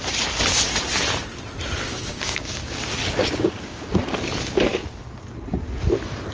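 A hooked pike thrashing and splashing at the water's surface as it is landed, with several sharp knocks, the loudest about five seconds in.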